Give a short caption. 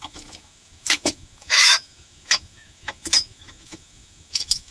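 Short clinks, scrapes and rubs of metal parts and tools being handled on a steel-topped workbench. The sounds come in separate bursts with quiet gaps.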